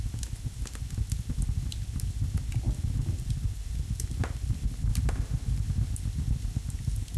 amb - fire mid
stove, fire, flame, crackle, combustion, fireplace, burning, flames, burn